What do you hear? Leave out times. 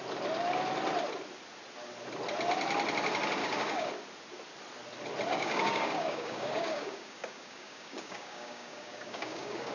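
Electric household sewing machine stitching a seam in short runs, about eight of them with brief pauses between.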